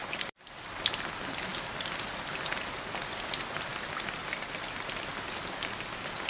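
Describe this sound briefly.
Steady rain falling on a surface, a dense patter of many individual drop hits with a few sharper ones standing out.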